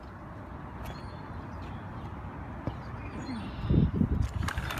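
A door clicking, faint bird chirps from outside, then loud, irregular low thuds and rumbling from about four seconds in as the microphone is jostled going down the outdoor steps.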